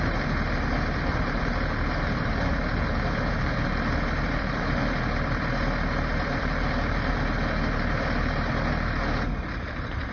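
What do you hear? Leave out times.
1992 Ford F700 bucket truck's engine idling while powering the aerial boom as the boom is raised and swung. The sound drops back several times, with a few short clunks as the boom controls are worked.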